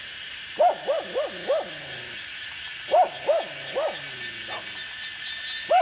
Cicada sounds, Dogs barking
Zoom H2n MS+XY